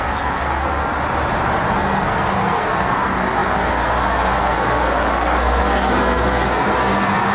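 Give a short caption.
Steady city road-traffic noise, cars going by on a nearby street.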